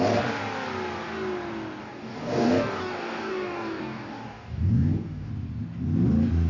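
Ford F-150's 5.0L Coyote V8 free-revving through its exhaust: four quick rev blips about two seconds apart, each dropping back toward idle.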